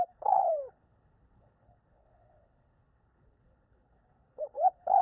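Spotted dove cooing: two calls about four and a half seconds apart, each two short notes followed by a longer note that slides down in pitch.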